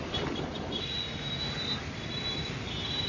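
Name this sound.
car horn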